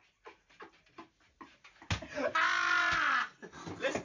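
A young man's loud, drawn-out shout of "Ah!" about two seconds in, held for nearly a second, after a quiet stretch of faint small sounds.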